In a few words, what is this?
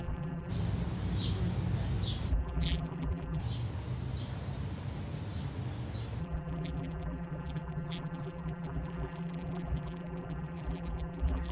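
bird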